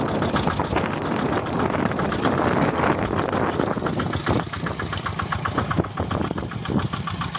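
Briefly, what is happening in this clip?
The single-cylinder Kubota RD65 DI-1S diesel engine of a Quick Impala two-wheel hand tractor runs steadily with a fast, even firing beat as it pulls a plow through grassy paddy ground.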